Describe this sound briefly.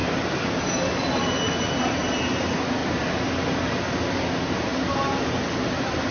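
E259 series Narita Express electric train creeping slowly into an underground platform for coupling, a steady low rumble echoing in the enclosed station.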